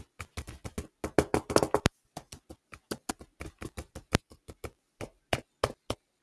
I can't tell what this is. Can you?
Sound effects > Objects / House appliances
banging on my keyboard smash
bang, keyboard, smash